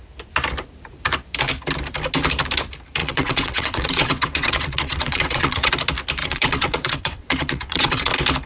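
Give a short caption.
Typing on a computer keyboard, a quick patter of key clicks.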